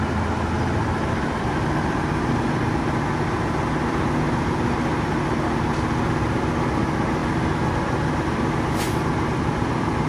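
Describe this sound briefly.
Heavy diesel engine of earthmoving machinery running steadily.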